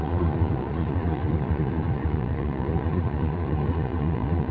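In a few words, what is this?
diesel locomotive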